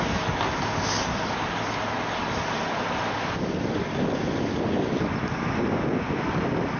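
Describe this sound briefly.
Steady vehicle and road-traffic noise.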